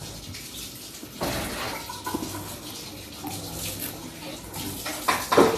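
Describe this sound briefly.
Kitchen tap running as someone washes at the sink, with a few short clicks and scrapes of a small knife peeling garlic cloves close by.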